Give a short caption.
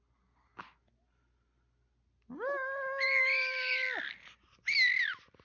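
A baby screaming in high-pitched squeals.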